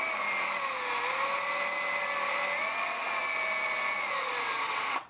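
Electric drill running with a steady motor whine, its pitch rising and falling a little, as a needle-pointed piercing bit is pushed through a stack of taped wood veneer. The motor cuts off suddenly about five seconds in.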